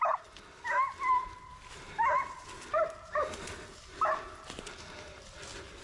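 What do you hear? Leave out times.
Deer hounds baying on a trail: a string of about a dozen short bays.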